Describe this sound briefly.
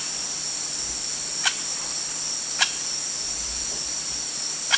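Steady high insect chorus with calls from an oropendola colony at its hanging nests.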